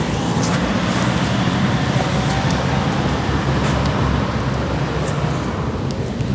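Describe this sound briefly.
Busy city street traffic: several vehicles passing one after another over a steady rumble of engines and tyres.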